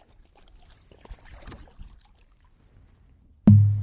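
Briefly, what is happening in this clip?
A small bass splashing at the surface as it is reeled up beside a kayak.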